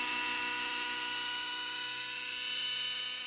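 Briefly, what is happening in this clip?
Radio-controlled scale Schweizer 300 model helicopter in flight.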